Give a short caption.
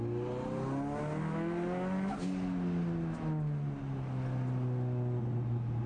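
Nissan SR20DET turbocharged four-cylinder in an S13 Silvia, heard from inside the cabin while driving.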